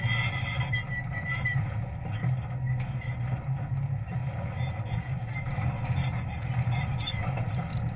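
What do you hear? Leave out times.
Jeep engine running at low speed under load as it crawls up a steep, rocky trail: a steady low drone.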